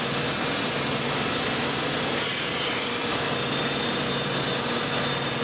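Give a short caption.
Large Mattison grinder running under power, its electric motors and pumps making a steady machine hum of several low tones over a constant hiss.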